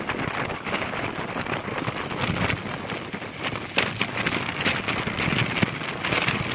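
Wind rushing past the open window of a moving bus, mixed with road noise: a steady hiss with scattered crackles and no clear engine tone.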